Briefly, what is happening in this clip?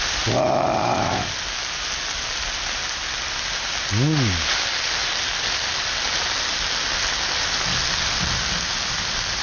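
Thin-sliced pork belly and kimchi sizzling on a hot round griddle over a portable gas stove, a steady hiss.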